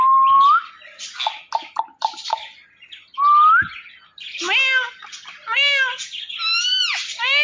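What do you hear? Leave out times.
Indian ringneck parakeet calling: a long run of rising whistles and chirps.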